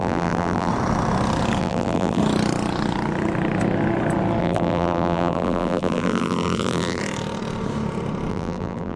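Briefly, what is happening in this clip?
Several mini bike engines running and passing by, their pitch rising and falling as the riders rev and accelerate away.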